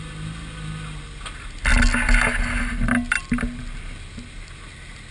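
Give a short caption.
Toyota 4Runner crawling up a rutted dirt trail: a low engine rumble under irregular clunks, knocks and crunches as the tyres and suspension work over dirt and rock.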